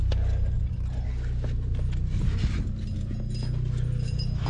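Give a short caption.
Climbing gear clinking and scraping: irregular metallic ticks and clicks of carabiners and quickdraws on a climber's harness, over a steady low rumble.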